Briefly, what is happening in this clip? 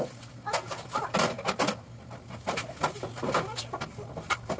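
Galvanized sheet-metal panels of a furnace filter box being handled and fitted together by hand: irregular clanks, knocks and flexing wobbles of thin metal.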